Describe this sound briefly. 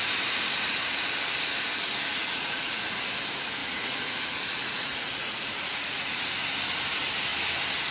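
Pressure washer blasting a high-pressure water jet onto the tiled floor of an empty swimming pool: a steady, even hiss.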